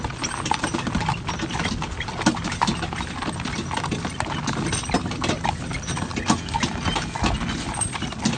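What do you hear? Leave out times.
Hooves of a two-horse carriage team clip-clopping steadily on a gravel track, over the continuous rolling rattle of the carriage.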